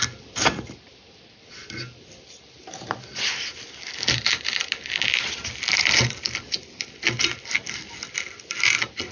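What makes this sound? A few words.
metal strikes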